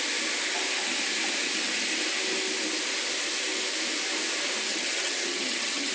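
Electric rotary floor buffer running steadily, its disc turning on wet concrete: a constant, even hiss with a faint hum underneath.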